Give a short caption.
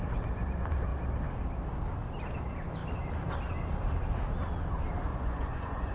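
Several wild songbirds chirping and singing in spring: many short high chirps and quick falling notes, with a repeated trill, over a steady low rumble.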